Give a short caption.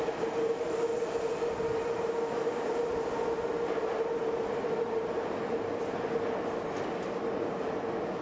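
Tokyu 5050 series electric train pulling away from an underground station.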